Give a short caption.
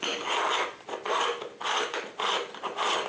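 A Chinook 3-cup stovetop espresso maker (moka pot) being screwed together.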